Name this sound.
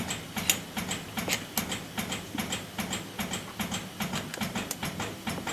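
ticking mechanism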